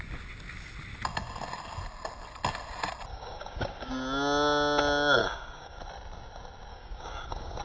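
A man's long drawn-out shout of "steeeeze", one held call lasting about a second and a half that drops in pitch at the end. Scattered knocks and a low hiss surround it.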